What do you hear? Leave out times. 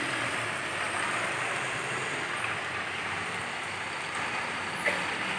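Mercedes-Benz coach's diesel engine running at low speed as the bus manoeuvres, a steady drone.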